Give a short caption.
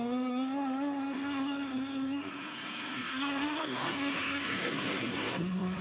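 Off-road rally cars racing past on a dirt stage, their engines revving up and down repeatedly through gear changes.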